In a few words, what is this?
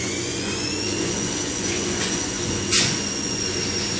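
electric motor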